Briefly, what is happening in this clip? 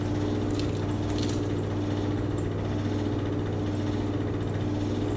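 Steady low hum of a kitchen appliance with a few faint light ticks.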